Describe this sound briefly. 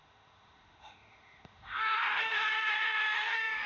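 A faint knock.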